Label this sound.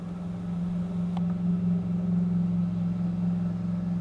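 hum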